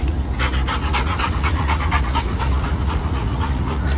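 A dog panting in quick, short breaths, over a steady low rumble.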